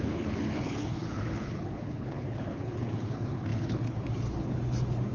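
Steady street traffic noise with a motor engine running nearby, a low steady hum that grows a little stronger in the second half.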